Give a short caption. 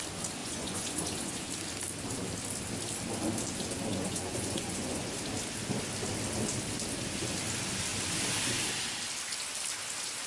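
Steady rain falling during a thunderstorm, with thunder.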